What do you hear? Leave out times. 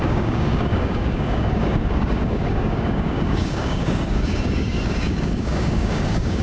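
Steady drone of heavy plant machinery.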